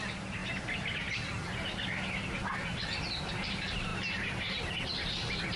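Wild birds chirping and calling in many short, overlapping chirps, over a low steady rumble.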